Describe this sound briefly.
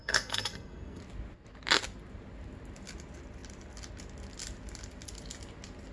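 Small metal clicks and handling noises of a piston circlip being fitted to a two-stroke piston.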